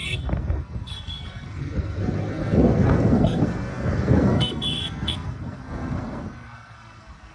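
Busy street traffic heard from a moving motorcycle: short, high-pitched vehicle horn beeps sound at the start, about a second in, and in a quick run of three around five seconds in. Under them runs an engine and road rumble that grows louder through the middle and falls away in the last couple of seconds.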